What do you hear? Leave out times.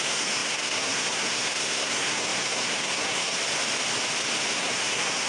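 Creek waterfall pouring over a rock ledge into a churning pool: a loud, steady rush of falling water.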